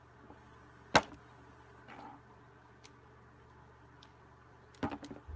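Canvas sneakers being handled and lifted off a wooden tabletop: one sharp knock about a second in, a few light taps and rustles, and a cluster of knocks near the end, followed by a short low hum.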